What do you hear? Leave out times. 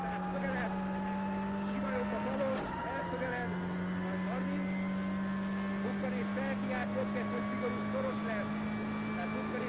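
Ford Focus WRC rally car's turbocharged four-cylinder engine heard from inside the cockpit at stage pace, held high through quick gear changes.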